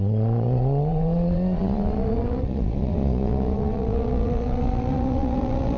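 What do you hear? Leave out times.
Sport motorcycle engine accelerating hard through the gears. The revs climb in long rising pulls.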